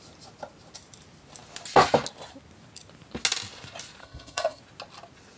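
Screwdriver taking the screws out of a powder-coated metal power-supply enclosure, with the box handled on the table: scattered light clicks and metallic knocks, the loudest about two seconds in.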